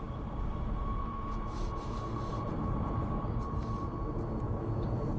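Low, rumbling background score under a dramatic pause, with a thin held high note that fades out about three and a half seconds in.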